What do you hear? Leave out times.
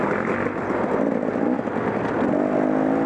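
KTM 300 XC-W's single-cylinder two-stroke engine running under way on a dirt bike ridden along a trail.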